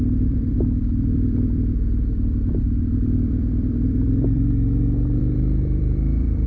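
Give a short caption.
KTM motorcycle engine running steadily under way.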